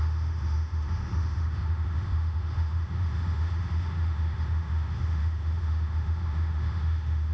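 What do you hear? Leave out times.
Steady low drone of a car's engine and tyre noise at highway speed, heard from inside the car.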